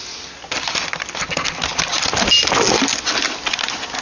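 Close, irregular rustling and crinkling handling noise, starting about a second in.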